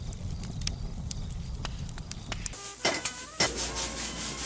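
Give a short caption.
A fire burning with a low rumble and scattered crackles.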